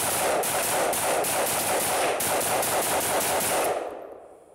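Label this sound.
rifle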